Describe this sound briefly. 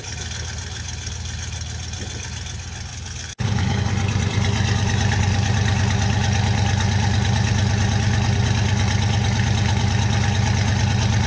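1978 GMC Suburban's original 350 V8 with its Quadrajet carburettor idling steadily while it warms up after a cold start.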